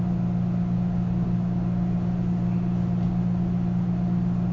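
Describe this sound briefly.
Steady low background hum made of a few constant tones.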